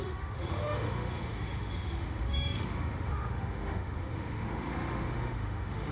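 Motorcycle engine running at low speed in city traffic, a steady low rumble mixed with surrounding traffic noise. Short high-pitched beeps from nearby vehicles sound in the first three seconds.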